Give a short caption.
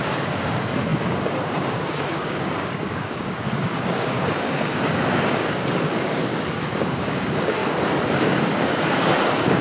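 Wind buffeting the microphone over choppy sea water washing, a steady rushing noise that swells and eases a few times.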